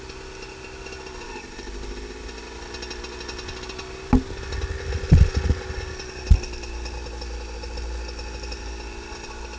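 Dirt bike engine idling steadily while the bike stands still. Three sharp knocks come in the middle, about a second apart.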